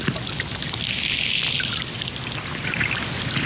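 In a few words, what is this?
water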